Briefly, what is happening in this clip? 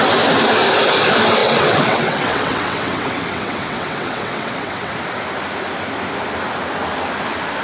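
Volvo Olympian double-decker bus's diesel engine running as it pulls away.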